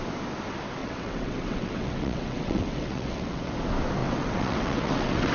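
Ocean waves washing, a steady rushing noise that swells louder just before the end.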